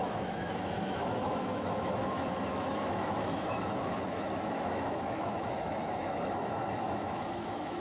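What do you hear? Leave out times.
Keikyu 600 series electric train running past close by along a station platform: steady wheel-on-rail running noise.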